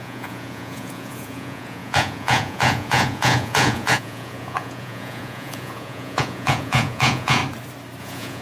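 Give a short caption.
Screwdriver driving the pickguard screws into an electric guitar body.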